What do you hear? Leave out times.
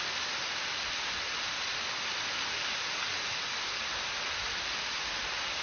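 Waterfall falling onto rocks, a steady rushing hiss.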